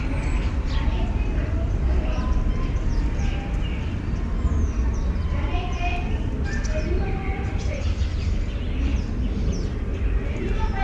Binaural recording of evening birds at Colonia San Juan XXIII.
Recorded with Soundman OKM on Zoom H2n